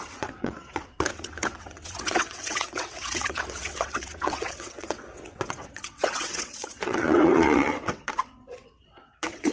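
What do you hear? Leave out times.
Water sloshing and splashing in a plastic tub as an air-conditioner filter is rubbed by hand and swished through it.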